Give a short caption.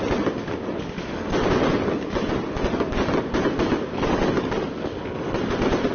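Fireworks display in a dense barrage: loud shell bursts and crackling follow one another without a break.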